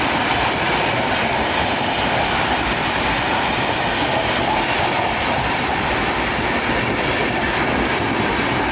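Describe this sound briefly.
Locomotive-hauled passenger coaches rolling past close by, a steady heavy rumble of wheels on rails.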